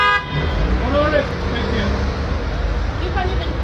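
A short vehicle horn toot, lasting about half a second at the very start, over street traffic rumble.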